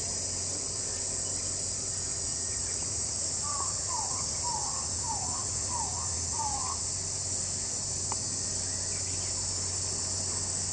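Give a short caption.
Steady, high-pitched chorus of insects droning without a break.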